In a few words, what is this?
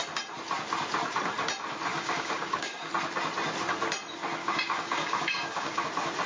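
power hammer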